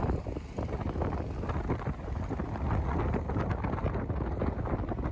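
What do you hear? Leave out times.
Wind buffeting the microphone: a loud, uneven rumble that is strongest in the low range.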